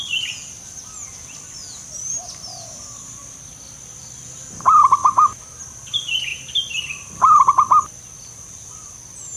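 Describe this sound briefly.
Male zebra dove (perkutut) singing.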